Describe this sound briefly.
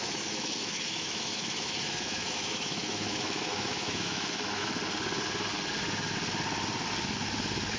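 Super Puma-type twin-turbine helicopter running on the ground, its turbines whining and its rotors turning.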